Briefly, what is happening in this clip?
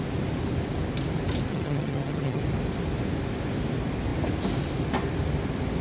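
Steady low rumble of workshop background noise throughout.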